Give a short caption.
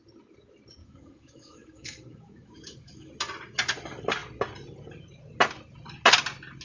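Hands working wires and small parts inside a sheet-metal electrical box: a low rustling.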